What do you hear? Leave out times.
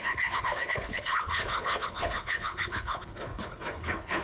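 Plastic smoothing card scraped in quick repeated strokes over self-adhesive wallpaper, pressing the sheet flat onto the wall.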